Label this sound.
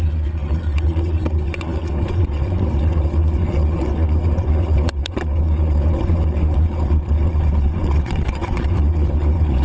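wind noise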